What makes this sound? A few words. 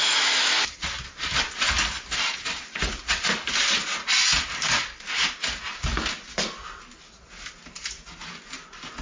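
foam board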